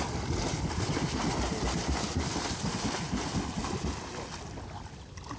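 Legs flutter-kicking in a swimming pool while the swimmer floats face-down: a fast, irregular churning splash of water that weakens over the last second or so as the kicking stops.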